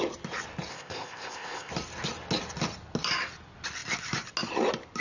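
Metal spoon stirring a thick ketchup-and-brown-sugar glaze in a bowl, with quick irregular clinks and scrapes of the spoon against the bowl.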